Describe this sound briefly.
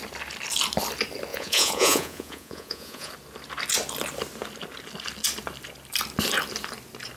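Close-miked eating sounds.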